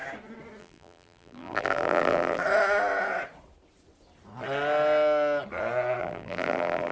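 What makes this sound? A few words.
sheep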